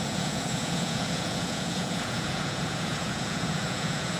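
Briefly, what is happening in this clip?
Sikorsky S-61A helicopter's twin turboshaft engines running with the rotors turning while it sits on the ground before takeoff: a steady high turbine whine over a low rumble, unchanging throughout.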